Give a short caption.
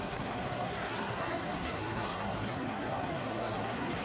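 Double-stack intermodal freight train passing close at speed: a loud steady rumble of steel wheels on rail, with rhythmic clickety-clack over the rail joints and a faint wavering wheel squeal.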